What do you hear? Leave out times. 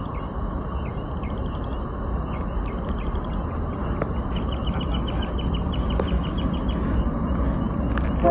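Union Pacific freight train approaching from a distance: a low rumble that grows slowly louder under background chirping.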